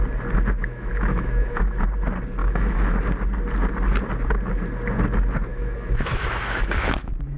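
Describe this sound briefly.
Surfboard jet drive (WaveJet) whining steadily over rushing water as the board rides a wave.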